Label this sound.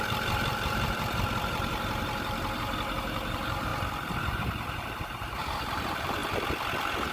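diesel engine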